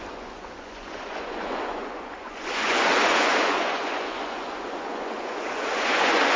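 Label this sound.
ocean waves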